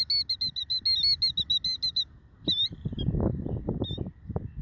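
Killdeer calling in alarm at their nest: a fast trill of repeated high notes for about two and a half seconds, then single calls and a shorter, fainter trill near the end. Low rustling noise comes in about halfway.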